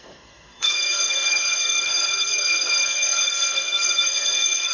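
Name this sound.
bell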